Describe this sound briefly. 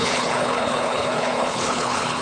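Steady running noise of a Matisa railway track-maintenance machine as it moves slowly along the track, its diesel engine giving a low hum under a loud, even rush.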